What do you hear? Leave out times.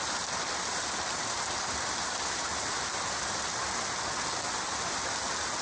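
Heavy rain falling steadily, an even hiss with no thunder or other events standing out.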